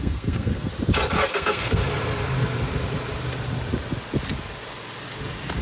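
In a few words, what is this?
car engine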